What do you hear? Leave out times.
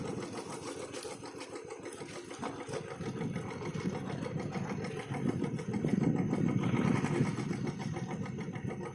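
Royal Enfield single-cylinder motorcycle engine running while the bike is ridden over a rough dirt trail.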